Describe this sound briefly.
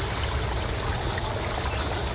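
Shallow creek trickling over rocks, with small birds chirping.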